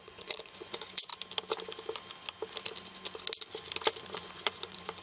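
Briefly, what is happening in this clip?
Screwdriver backing small screws out of a microwave's control-panel circuit board in its plastic housing: a run of light clicks and scratches.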